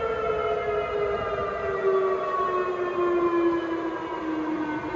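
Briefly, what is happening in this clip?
Outdoor tornado warning siren wailing.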